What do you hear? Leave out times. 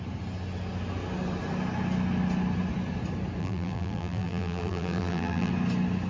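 CrossCountry Voyager diesel multiple unit approaching and passing, its underfloor diesel engines droning over rail noise.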